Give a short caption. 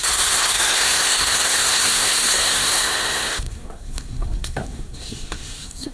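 Pork and pickled cabbage sizzling in a hot wok.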